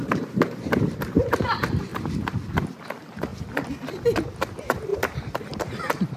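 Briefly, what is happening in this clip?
People running on pavement.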